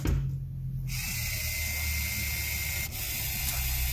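A click as the power is switched on, then about a second in a small geared DC motor starts running with a steady whine. About three seconds in it breaks off for an instant and reverses, as the L9110 H-bridge driver switches its direction every 2 seconds.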